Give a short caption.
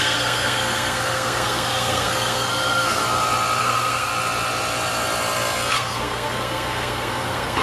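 Table saw spinning a freshly sharpened carbon steel dado set, running steadily.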